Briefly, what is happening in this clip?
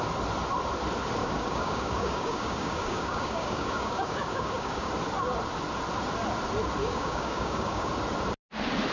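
Small waterfall pouring onto rocks and a shallow pool: a steady, loud rush of falling water.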